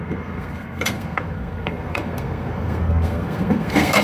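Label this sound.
metal tools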